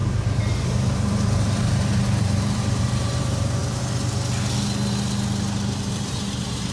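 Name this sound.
freight train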